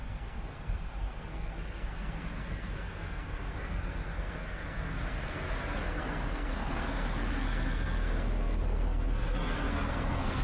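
Steady low outdoor rumble, growing louder over the second half.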